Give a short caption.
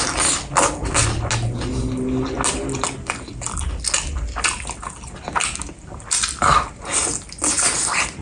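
Close-miked eating sounds: wet chewing, lip smacking and crunching as a man eats chicken, rice and gravy by hand, with many quick sharp clicks throughout.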